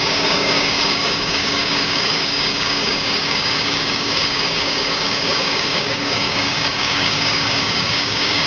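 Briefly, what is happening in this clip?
A large vertical band saw runs steadily while a pine plank is fed through its blade and sawn lengthwise, giving a continuous even noise of the blade cutting wood.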